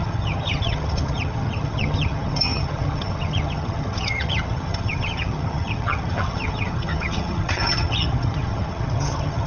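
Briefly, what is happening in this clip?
A flock of five-week-old chickens cheeping as they feed.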